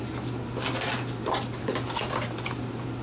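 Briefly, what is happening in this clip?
A paper manual and small cardboard box being handled: a few brief rustles and scrapes.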